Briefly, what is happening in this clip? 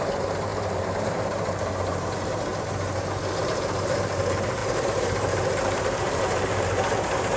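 Kubota DC70 combine harvester running close up, its diesel engine and threshing machinery going at a steady, unchanging pitch.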